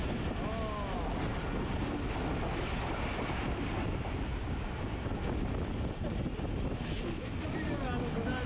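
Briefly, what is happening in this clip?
Passenger train running at speed, heard from the open carriage doorway: a steady, loud rumble and rattle of the wheels on the track.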